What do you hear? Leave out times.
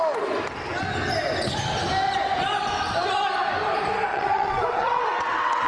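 Live basketball game sounds in a reverberant gym: a ball bouncing on the court, sneakers squeaking on the floor in short gliding chirps, and players' voices.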